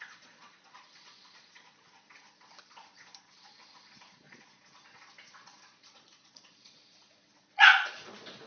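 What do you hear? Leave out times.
American Staffordshire Terrier chewing and tearing at a whole raw chicken: a steady run of small wet chewing and crunching clicks.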